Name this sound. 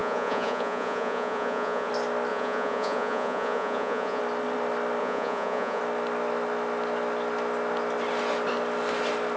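aquarium air pump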